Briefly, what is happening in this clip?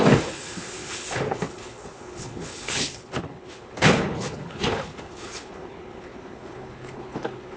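Knocks and light clatter of thin wooden beehive frame bottom bars being picked up and set into a wooden frame-assembly jig.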